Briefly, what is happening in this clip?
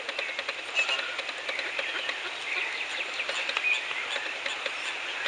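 A flock of flamingos calling, a continuous chatter of many short overlapping calls.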